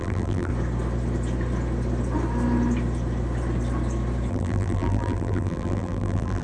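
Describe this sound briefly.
Aquarium filter running: a steady sound of moving water over a low, even hum.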